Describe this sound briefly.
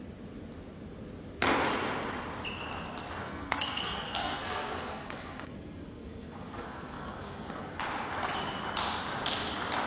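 Table tennis rally: the ball clicking rapidly back and forth off the paddles and the table, in several bursts with short lulls between.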